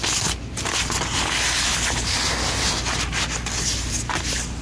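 Old paper pages rustling as they are handled and turned: a few short crisp rustles at first, then a softer continuous rustle of paper sliding under the hand.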